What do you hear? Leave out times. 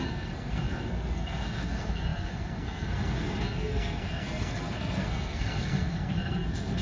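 Bauxite freight train's open gondola wagons rolling past close by: a steady rumble of steel wheels on the rails with scattered clatter and knocks from the wheels and couplings.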